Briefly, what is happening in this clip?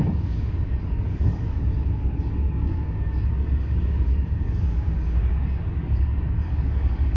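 Steady low rumble of a TGV Duplex high-speed train running, heard from inside the passenger cabin, with a faint high whine that drifts slightly in pitch.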